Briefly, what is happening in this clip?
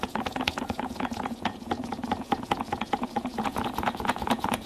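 Wire balloon whisk beating fresh cream by hand in a glass bowl: a rapid clatter of the wires against the glass.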